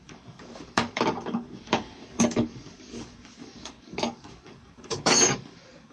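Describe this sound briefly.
Irregular clicks, taps and knocks of tools and wood being handled on a workshop bench, with a few louder knocks.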